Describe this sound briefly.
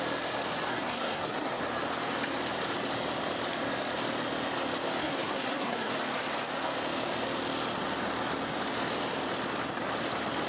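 ATV engine running as the quad rides a rough coastal track.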